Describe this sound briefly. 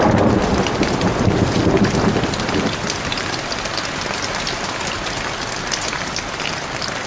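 Steady rain fading in.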